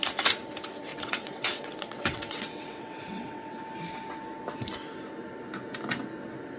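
Light clicks and rattles of a small metal tin as an antenna is lifted out of it, then a few faint clicks as the antenna is threaded onto a brass connector.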